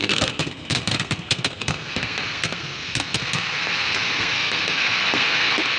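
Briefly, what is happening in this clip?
Fireworks finale.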